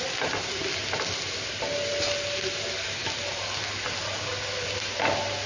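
Sliced onions sizzling as they fry in ghee and coconut oil, just starting to soften, stirred with a wooden spatula that scrapes and taps against a nonstick frying pan; one sharper knock of the spatula about four and a half seconds in.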